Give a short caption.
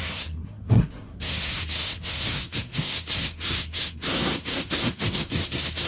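HVLP paint spray gun hissing as it sprays, the air cutting off and coming back again and again as the trigger is released and pulled between passes.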